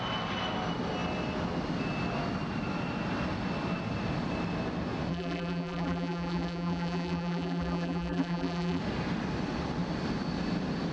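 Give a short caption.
Boeing 787-8's Rolls-Royce Trent 1000 jet engines running with a steady rush and a high whine.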